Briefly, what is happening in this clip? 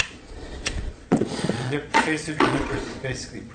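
Steel hoof nippers biting through the excess hoof wall of a draft horse's hind hoof, taking short half-width bites, each cut a sharp snap. There are about five snaps, spaced irregularly.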